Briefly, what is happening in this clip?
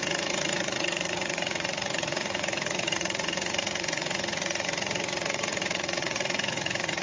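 Air impact wrench hammering on a long extension against a walking-beam end bushing bolt.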